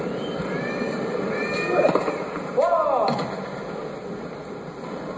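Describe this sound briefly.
Television tennis broadcast sound picked up from the TV's speaker.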